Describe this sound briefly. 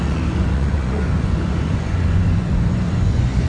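Road traffic on a city street: a steady hum of passing cars with a low engine rumble that rises and falls as vehicles go by.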